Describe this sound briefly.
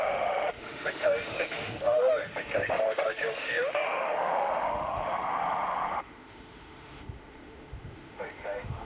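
Amateur radio operators' voices relayed through the AO91 FM satellite and heard on the FT-817 receiver's speaker, thin and narrow-toned like a radio, as stations call and exchange signal reports.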